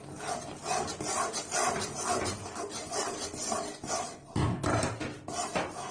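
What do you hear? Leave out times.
A long wooden spoon scraping and stirring round an aluminium kadai in quick repeated strokes, working gram flour into hot sugar syrup.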